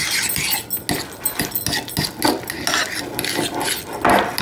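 Metal fork stirring and mashing egg yolks with mayonnaise and mustard in a ceramic bowl: quick repeated clinks and scrapes of the fork against the bowl, with one louder knock near the end.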